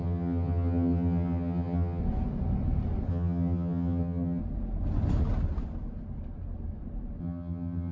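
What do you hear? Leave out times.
Interior noise of a Scania K280UB bus under way: the 9.3-litre five-cylinder Scania DC9 diesel and ZF EcoLife six-speed automatic drone steadily, the engine tone slowly rising and falling with speed.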